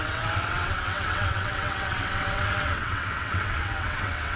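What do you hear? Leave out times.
Rotax Max 125cc two-stroke kart engine heard from onboard at racing speed. Its pitch falls as the kart slows for corners and climbs again as it accelerates out, several times over.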